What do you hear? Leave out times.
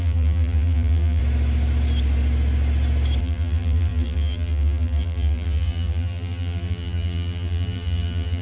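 LS V8 engine running steadily to drive a modified alternator in weld mode, a loud low hum throughout.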